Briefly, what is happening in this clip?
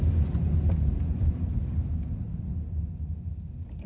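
Car driving.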